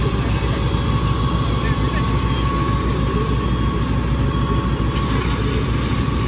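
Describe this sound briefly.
A vehicle engine idling steadily: a constant low rumble with a thin, steady whine running over it.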